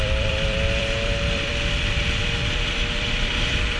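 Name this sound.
moped engine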